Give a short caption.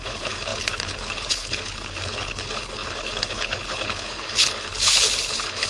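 Fiat Panda 4x4 driving over a snowy track as heard from its roof: a steady engine drone under a fast mechanical rattle, broken by a few sharp hissing bursts.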